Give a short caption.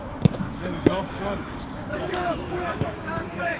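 Footballs being struck in a shooting drill.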